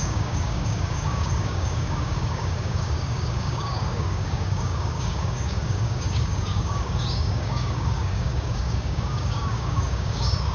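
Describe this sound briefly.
Outdoor ambience of birds calling.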